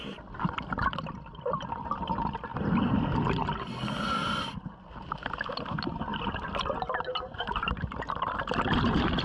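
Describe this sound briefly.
Scuba diver breathing through a regulator underwater: a hissing draw on each inhale alternating with a bubbling rumble on each exhale, the cycle repeating several times.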